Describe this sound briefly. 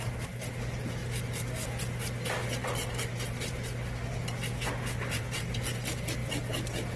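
Knife scraping the scales off a sea bass on a cutting board.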